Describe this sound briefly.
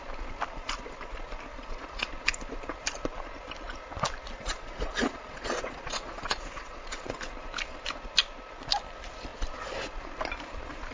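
Close-miked chewing of pork belly: wet, sticky mouth clicks and smacks.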